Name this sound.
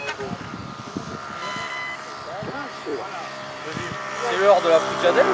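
model airplane engine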